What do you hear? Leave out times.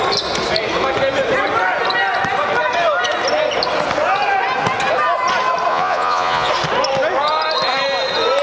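Live game sound of basketball in a gym: the ball bouncing and sneakers squeaking on the court in quick short squeaks, over the voices of players and spectators echoing in the hall.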